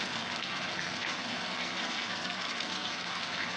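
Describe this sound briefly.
Marinated mutton liver pieces sizzling in hot oil in a frying pan, a steady hiss with scattered small pops and crackles as more pieces are laid in.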